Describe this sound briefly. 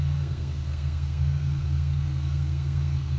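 Ford 4.6-litre V8 in a Mustang GT idling steadily, running on a freshly fitted police interceptor intake manifold while it warms up toward the thermostat opening.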